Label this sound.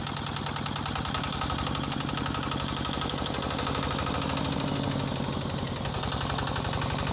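diesel engine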